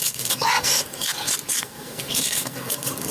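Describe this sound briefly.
Raw green stone banana (pisang batu) being peeled by hand: close, irregular crisp clicks and tearing scrapes of the firm unripe skin.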